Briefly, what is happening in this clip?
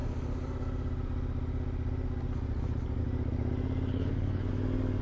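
Motorcycle engine accelerating.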